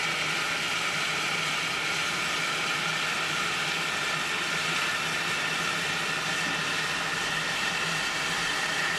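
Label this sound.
turntable motor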